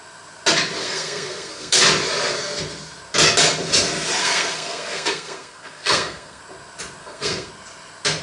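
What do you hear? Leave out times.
Kitchen clatter from someone working at the oven: an irregular string of sharp knocks and bangs of cookware, baking tray, oven door and cupboards.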